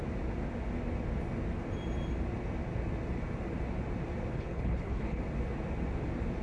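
Steady low rumble of a large chemical tanker under way. There is a faint, brief high beep about one and a half seconds in.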